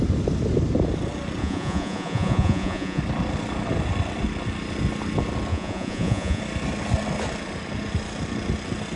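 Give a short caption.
Wind buffeting the microphone in irregular low rumbling gusts.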